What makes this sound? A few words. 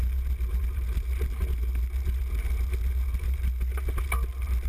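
bicycle riding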